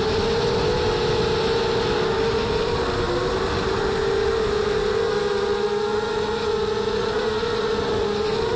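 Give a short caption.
ZMR250 racing quadcopter's RCTimer 2300KV brushless motors spinning 5x4 propellers in flight, a steady whine whose pitch wavers slightly up and down.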